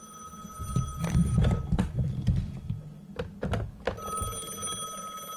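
Ringer of a Northern Telecom 500 rotary telephone ringing in two bursts, striking only one of its two gongs because its volume wheel is turned down, a thin sound like a princess or trimline phone. Between the bursts come knocks and a sharp thump, the loudest sound, as the phone is handled.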